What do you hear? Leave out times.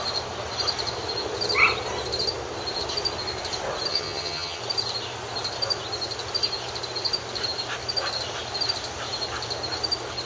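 Outdoor evening insect chorus.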